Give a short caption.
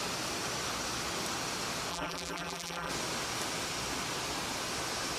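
Steady, even rushing background noise, with no distinct knocks or clicks standing out.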